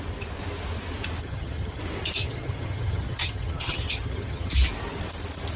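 Plastic battery packaging being opened by hand: scattered sharp clicks and crinkles, with a louder knock a little before the five-second mark.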